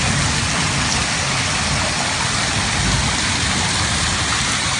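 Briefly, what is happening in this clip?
Heavy downpour in a storm: steady rain hammering on roof tiles and a flooded street.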